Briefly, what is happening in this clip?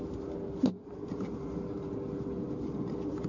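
Dough being kneaded on a stone slab.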